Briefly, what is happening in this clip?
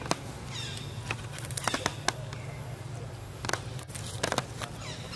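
Infant long-tailed macaque squeaking: several short, high squeals that fall in pitch.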